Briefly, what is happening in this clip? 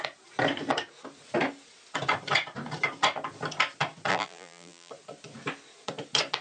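Wooden puzzle pieces of a mosque model knocking and clacking against each other and the wooden base as they are fitted together fast: many quick, irregular knocks.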